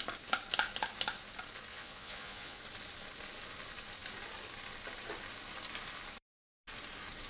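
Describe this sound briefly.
Sliced onions frying in oil and butter in a kadai, a steady sizzle.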